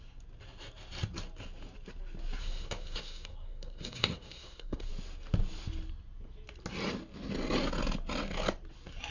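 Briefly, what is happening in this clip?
A cardboard case sealed with packing tape being handled and torn open.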